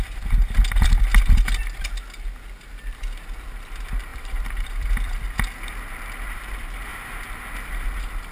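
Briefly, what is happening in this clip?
Downhill mountain bike running fast over a rough dirt trail: wind buffeting the rider-mounted microphone, with rapid rattles and knocks from the bike over bumps.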